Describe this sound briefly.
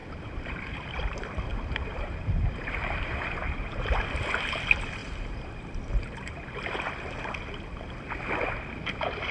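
Small waves lapping and splashing in shallow water.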